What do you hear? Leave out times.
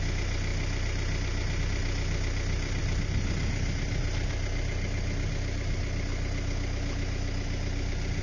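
Tractor engine idling steadily, close by, with an even low hum and no change in speed.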